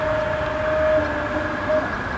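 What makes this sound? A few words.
crossing barrier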